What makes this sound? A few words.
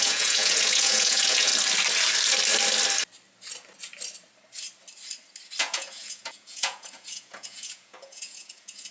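kitchen knife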